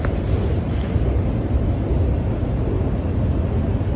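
Steady low rumbling background noise, even throughout, with one light click about a quarter second in.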